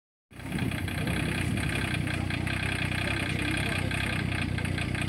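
A brief silence under a second long at the start, then an engine idling steadily.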